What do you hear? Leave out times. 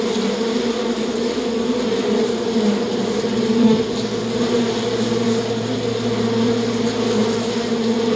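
Honeybees crowded on the wax comb of a hive, buzzing as a colony in a steady, even hum.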